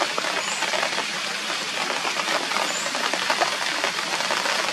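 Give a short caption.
Steady patter of light rain on grass and leaves, full of faint ticks and growing a little louder.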